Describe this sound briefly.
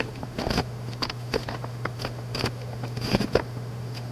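Small end-grain wooden blocks of maple, walnut and padauk clicking and tapping as they are set down edge to edge on a board and taken from a cardboard box. The clicks come singly at irregular intervals.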